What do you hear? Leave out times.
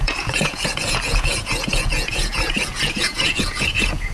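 A steel hooked blade being sharpened on a whetstone.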